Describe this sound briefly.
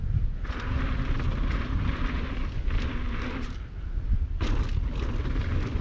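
Downhill mountain bike running fast down a dry dirt-and-gravel trail: a steady rush of wind buffeting the camera microphone over the crunch of tyres on loose dirt, with many sharp rattles and knocks from the chain and frame over the bumps.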